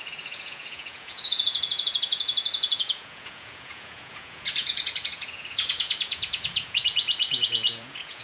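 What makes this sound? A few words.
bird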